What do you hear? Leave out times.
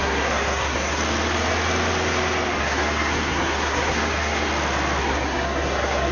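Massey Ferguson tractor's diesel engine running steadily and hard under heavy load, pulling an overloaded trolley with its front wheels lifted.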